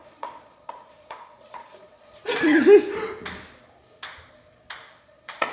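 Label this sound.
ping-pong ball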